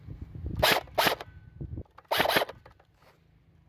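A 3D-printed electric airsoft gun firing three short bursts: two quick ones about a second in, and a slightly longer one just past two seconds. Each is the buzz of its motor-driven gearbox cycling.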